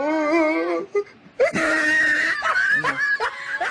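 A person's drawn-out, wavering wordless wail or whine, then a second, higher-pitched drawn-out cry from about one and a half seconds in.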